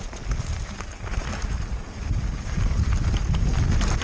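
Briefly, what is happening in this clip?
Mountain bike ridden along a forest dirt trail.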